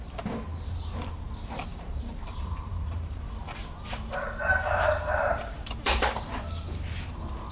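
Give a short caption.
Small clicks, smacks and chewing of a man eating sticky rice and food by hand.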